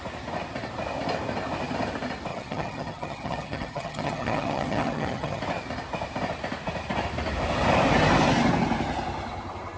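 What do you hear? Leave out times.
Indian Railways WAP7 electric locomotive sounding one long horn blast as it passes at speed.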